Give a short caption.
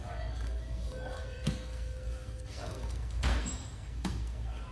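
Thuds of bare feet and bodies on foam grappling mats during a standing jiu-jitsu exchange.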